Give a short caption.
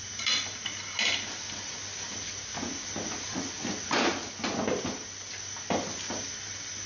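Wooden masher pounding boiled chana dal and shredded chicken in an aluminium pot: a few sharp knocks of the wood striking the pot.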